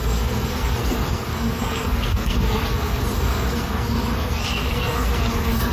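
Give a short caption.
Honeybees humming steadily around an open hive as a package of bees is installed, with a few short sharp clicks and low rumbling from close handling.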